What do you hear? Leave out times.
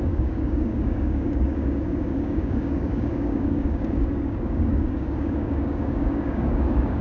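Car being driven, a steady low rumble of road and engine noise.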